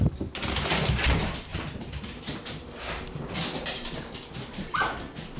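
Two dogs greeting and playing on a tiled floor: scuffling and clicking, with one short high-pitched whine about four and a half seconds in.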